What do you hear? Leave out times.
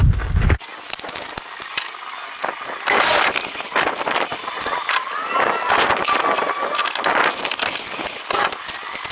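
Work noise from fitting a rod holder to a plastic kayak: a run of sharp knocks and clicks with short whines that rise and fall in pitch.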